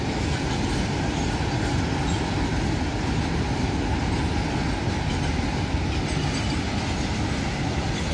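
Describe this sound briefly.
Train running past: a steady rumble of wheels and coaches on the rails, unbroken throughout.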